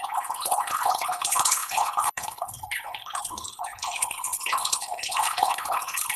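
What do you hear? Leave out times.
Water trickling and splashing steadily, a bright, unbroken babble with no deep rumble.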